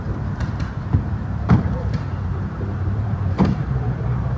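Two sharp knocks about two seconds apart over a low steady hum and faint background voices.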